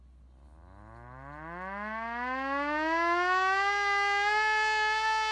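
Handheld hand-cranked air raid siren winding up: starting about half a second in, its wail climbs steadily in pitch and loudness as the crank is spun faster, then levels off into a steady high wail for the last second or so.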